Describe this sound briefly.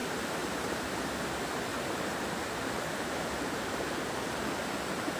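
Water rushing over and between boulders in a rocky stream: a steady, even rush with no change in level.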